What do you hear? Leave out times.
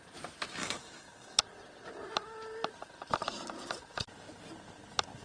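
Scattered light clicks, taps and soft rustles of cats moving about on wooden furniture and bedding.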